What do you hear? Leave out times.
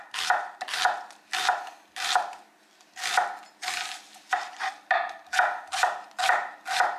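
A chef's knife slicing through a raw onion onto a wooden cutting board, a crisp crunch and knock with each stroke.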